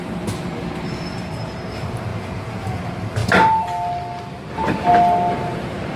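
MTR M-Train rumbling as it slows into a station. A sharp knock comes about three and a half seconds in, then a two-tone high-low door chime sounds twice as the doors open.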